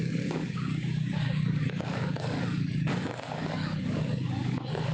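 Motorcycle engine running while riding, with wind and road noise; the engine note drops a little about three seconds in.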